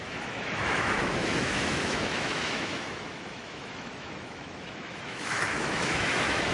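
Surf breaking on a beach: two waves rush in and wash back, about five seconds apart.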